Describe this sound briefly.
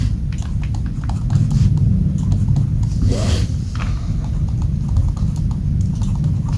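Ballpoint pen writing on squared notebook paper: faint, irregular scratches and small taps of the pen strokes over a low steady hum.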